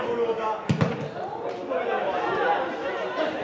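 Several voices calling out across an outdoor football pitch, with one sharp thud of a football being kicked about half a second in.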